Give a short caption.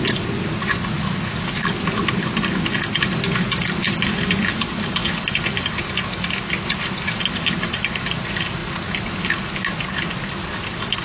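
Badgers eating: an irregular run of small crunching and clicking sounds of chewing, over a steady low hum.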